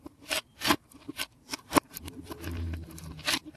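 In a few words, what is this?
Lego bricks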